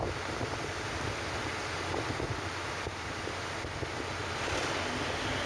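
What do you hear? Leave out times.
Wind buffeting the microphone over the steady running of a car ferry's engine and water as the ferry comes in to its berth.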